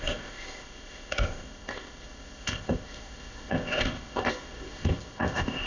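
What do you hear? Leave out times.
Chunks of onion and carrot and raw chicken pieces being set by hand into a ceramic-coated cooking pot: about a dozen irregular short knocks and clunks against the pot.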